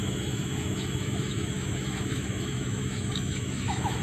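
Tropical forest ambience: a steady drone of insects with a few short bird chirps, a pair of them about four seconds in.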